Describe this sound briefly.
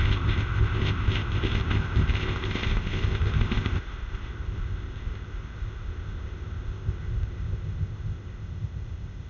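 2012 Volkswagen Passat's 3.6-litre VR6 through Magnaflow mufflers, heard close at the tailpipe, accelerating hard.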